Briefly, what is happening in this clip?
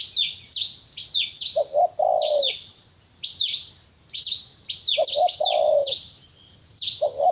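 Spotted dove cooing.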